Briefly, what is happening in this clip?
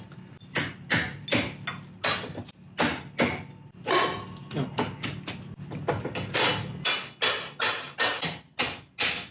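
An irregular run of sharp metal clanks and knocks, about two dozen, as bolts and the painted front axle support of a Ford 861 diesel tractor are handled and fitted into place, over a faint low hum.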